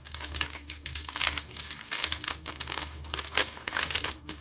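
Foil wrapper of a Yu-Gi-Oh! Rarity Collection booster pack being crinkled and torn open by hand: a run of irregular crackles and rustles.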